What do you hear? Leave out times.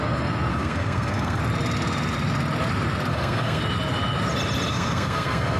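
Steady city road traffic noise with a low rumble, broken by a few short high-pitched toots, typical of vehicle horns.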